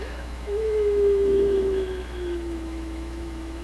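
A steady low hum with a faint pure tone held for about three seconds, sliding slightly lower in pitch.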